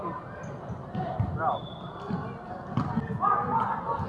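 Futsal ball being kicked and bouncing on a hardwood indoor court, a few sharp thuds over the seconds, with players' and spectators' voices calling out around them.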